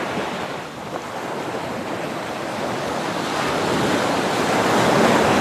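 Ocean surf washing onto a beach: a steady rush of breaking waves that swells toward the end, with some wind on the microphone.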